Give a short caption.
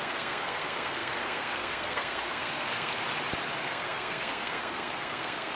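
Steady rain falling, an even hiss of drops.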